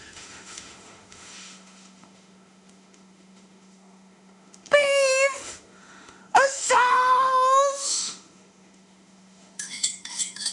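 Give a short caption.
Metal pan knocking and clinking against a glass baking dish as browned meat sauce is scraped into it.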